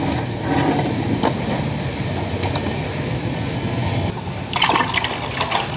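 Water sloshing and splashing as a hand sweeps through a tub of muddy, foamy water, starting about four and a half seconds in. Before that there is a steady low wash of water noise with one small knock about a second in.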